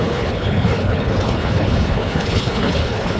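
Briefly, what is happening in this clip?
Container freight train hauled by an LE 5100 kW electric locomotive rolling past at close range.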